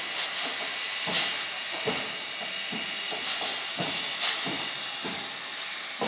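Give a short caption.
Class 52 steam locomotive standing with steam hissing, while it is turned on a turntable.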